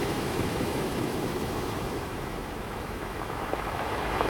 北濱公園, Hualien City - sound of the waves
sound of the waves
Zoom H2n MS+XY +Sptial Audio
Hualian City, 花蓮北濱外環道, 14 December 2016, 16:16